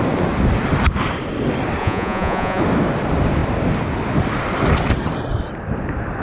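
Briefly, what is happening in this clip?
Loud rushing of big whitewater rapids close around a kayak, with wind on the microphone.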